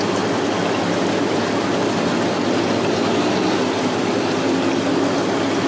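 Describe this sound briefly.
Steady running and splashing water in a live hagfish tank, with a low steady hum beneath.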